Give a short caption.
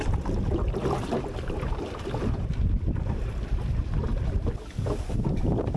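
Wind buffeting the microphone in a heavy, uneven rumble, with gusts coming and going.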